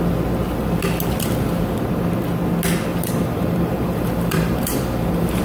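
Metal needle driver clicking as it grips and releases a suture needle: six sharp clicks in three pairs, each pair about half a second apart, over a steady low hum.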